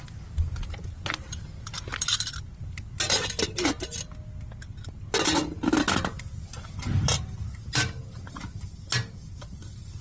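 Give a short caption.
Stainless-steel Firemaple kettle's lid and wire handle clinking and knocking against the pot as they are fitted and adjusted on the stove top: a dozen or so separate metal clicks, some with a short ring.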